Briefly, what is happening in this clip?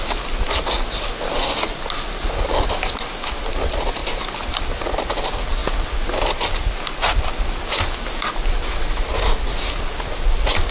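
Small wood-burning camp stove crackling, with irregular sharp pops and snaps.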